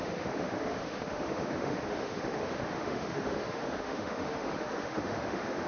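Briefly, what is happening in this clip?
Fireworks going off, heard as a dense, steady mass of noise with no single bang standing out.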